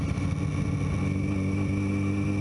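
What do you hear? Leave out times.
Motorcycle engine running at road speed.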